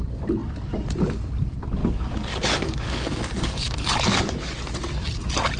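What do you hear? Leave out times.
Water slapping and splashing against the side of a small anchored fishing boat over a steady low rumble, with scattered small clicks and knocks.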